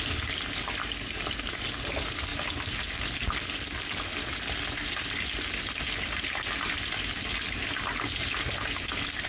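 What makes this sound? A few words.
frying fish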